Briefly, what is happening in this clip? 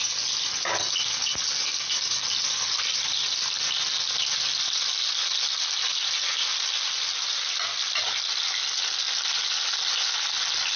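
Hilsa fish steaks sizzling steadily as they shallow-fry in hot mustard oil in a steel kadai, with a few short clicks and scrapes of a metal spatula against the pan.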